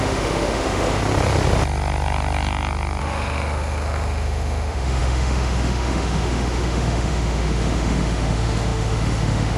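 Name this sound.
propeller aircraft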